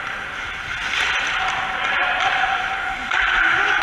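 Ice hockey practice on an indoor rink: skates scraping the ice and the clack of sticks on pucks, with a sharp knock of a puck a little over three seconds in over a steady hum.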